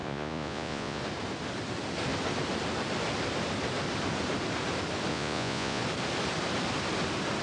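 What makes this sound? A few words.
churning water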